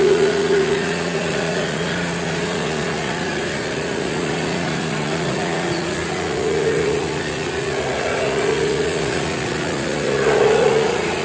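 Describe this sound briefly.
An engine running steadily, its pitch shifting a little now and then.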